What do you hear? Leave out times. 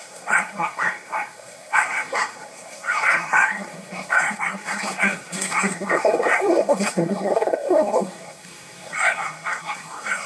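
A dog yapping in quick runs of short calls.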